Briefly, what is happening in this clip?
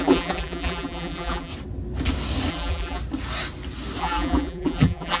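Pour-glue diamond painting canvas and its release sheet being rolled up by hand on a tabletop.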